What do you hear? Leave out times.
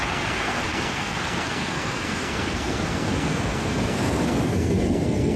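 Ocean surf breaking and washing up over a cobblestone beach: a steady rush of water.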